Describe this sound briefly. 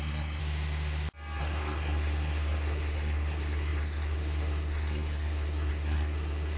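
Steady low diesel drone from a KAI Taksaka passenger train at the platform.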